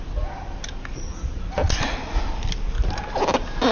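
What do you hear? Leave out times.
Multi-pump bullpup air rifle firing a 12-grain slug on a six-pump charge.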